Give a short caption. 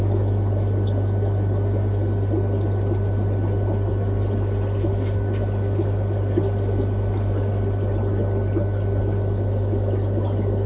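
Aquarium filtration running: water steadily trickling and bubbling over a steady low electric hum.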